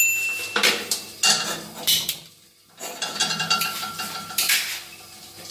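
Stainless steel pot knocking and clanking against the metal grate of a gas hob as it is handled, a string of irregular sharp knocks.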